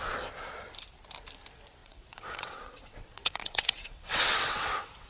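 A lead climber's heavy breathing as he pulls through hard moves: three forceful exhales, the longest near the end, with a run of sharp clicks and rattles in between.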